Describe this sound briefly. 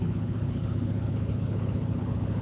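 A small propeller plane's engine and propeller droning loudly and steadily in cruise flight, heard from inside the cabin.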